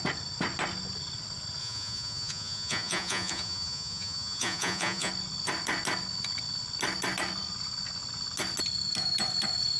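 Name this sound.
hex key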